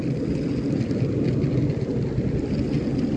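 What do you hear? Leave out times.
Skateboard wheels rolling on an asphalt path: a steady rumble that swells and eases with speed.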